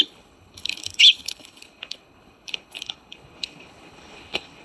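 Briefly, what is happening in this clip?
Sparrows pecking and cracking seed close to the microphone: an irregular scatter of small ticks and crunches.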